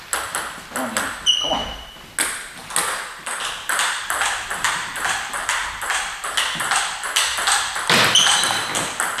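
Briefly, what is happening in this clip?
Table tennis ball pinging off the table and bats amid scattered clapping.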